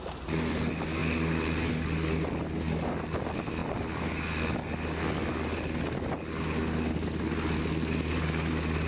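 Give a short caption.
UH-60 Black Hawk helicopters running on the ground with their twin turboshaft engines and main rotors turning: a loud, steady rotor and turbine noise.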